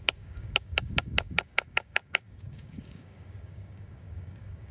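Mallet tapping the end of a wooden-handled carving chisel into a small block of wood: about a dozen sharp, quick knocks, a few a second, stopping about two and a half seconds in.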